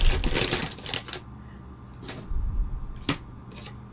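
Foil wrapper of a Magic: The Gathering booster pack crinkling as the cards are pulled out of it, fading about one and a half seconds in. Quieter handling of the playing cards follows, with a few light clicks, the sharpest about three seconds in.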